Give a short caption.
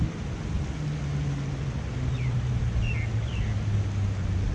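Low engine hum of a passing vehicle, slowly dropping in pitch, over the steady rush of creek water and wind on the microphone.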